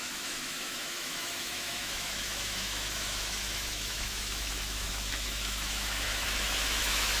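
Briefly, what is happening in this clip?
Batter fritters sizzling in hot oil in a frying pan, the sizzle building and holding steady.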